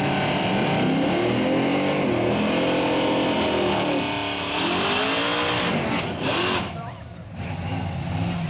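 Mustang drag cars' engines revving hard during burnouts, the pitch sweeping up and down again and again over the hiss of spinning tyres. Near the end the sound drops away briefly, then rises again.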